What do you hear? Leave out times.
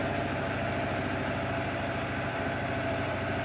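Portable bandsaw mill's small gas engine idling steadily, not under load.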